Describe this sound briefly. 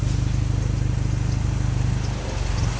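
A 2014 Mazda 3's 2.5-litre four-cylinder engine idling steadily through a MagnaFlow aftermarket exhaust (part #15297), heard at the tailpipes.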